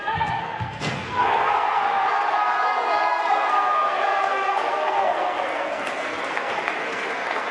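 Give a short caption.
Futsal ball being kicked and bouncing on a wooden sports-hall court amid shouting voices.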